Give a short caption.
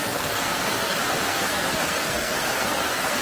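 Shallow mountain stream rushing over rocks and stones, a steady hiss of running water.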